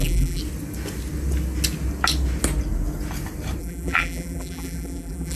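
Eating sounds: fried chicken being chewed, with a few light clicks and one sharp, ringing tap about four seconds in, made by wooden chopsticks against a ceramic bowl.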